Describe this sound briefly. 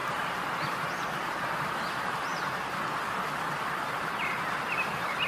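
Steady background hiss.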